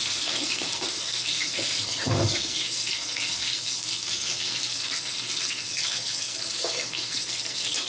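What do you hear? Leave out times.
Steady sizzle of food cooking in oil and sauce in pans on a gas stove, with a few sharp metal clanks as the wok's lid comes off and a spatula stirs the adobo.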